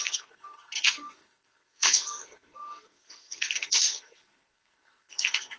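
Computer keyboard typing in short bursts of keystrokes with pauses between them, as commands are typed at a command prompt.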